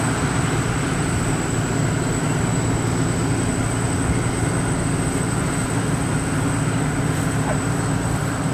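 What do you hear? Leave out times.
Sakpattana KM-D 4.1 rice combine harvester, with its 225 hp turbocharged engine, running steadily while harvesting: a constant mechanical drone with a thin high whine.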